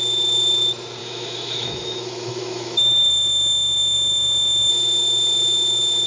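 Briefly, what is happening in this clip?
CNC lathe boring aluminium: a steady high-pitched whine sounds during each slow in-feed and cuts off during the outward facing move.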